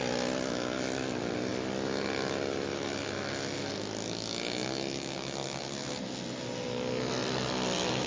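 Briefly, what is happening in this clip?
Several flat-track racing motorcycles running at race pace, their overlapping engine notes rising and falling in pitch as the bikes circle the dirt oval.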